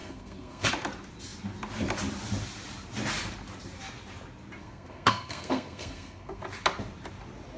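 Plastic parts of a Melitta Passione coffee machine being handled and taken apart: scattered sharp clicks and knocks.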